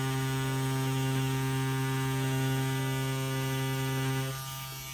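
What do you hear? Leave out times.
Hummingbird Bronc V1 wireless rotary tattoo pen, its Maxon motor running with a steady hum while a 13-round shader needle pulls lines in silicone practice skin.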